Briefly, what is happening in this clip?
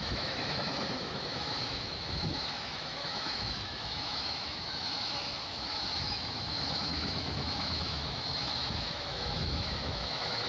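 Freight train's container wagons passing at speed, a loud, steady rumble of wheels on rail with a constant high hiss over it.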